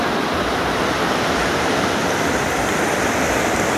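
Shallow, rocky river rushing over rapids: a steady, even rush of water.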